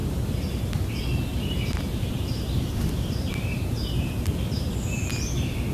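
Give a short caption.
Outdoor ambience of small birds chirping in short, repeated calls over a low steady rumble, with scattered faint clicks.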